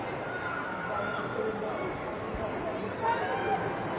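Pitch-side sound of a football match in a near-empty stadium: faint, distant calls and shouts of players on the pitch over a steady background, a little louder just after three seconds.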